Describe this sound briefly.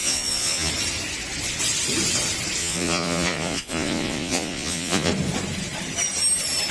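JMD arbitrary-angle CNC automatic cutting center for aluminium profiles running: steady machinery noise with metallic clinks and rattles.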